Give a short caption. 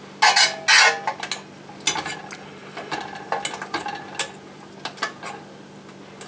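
Metal fork clinking and scraping against a cast iron skillet as it pushes clarified butter around to melt it. The clinks come irregularly throughout.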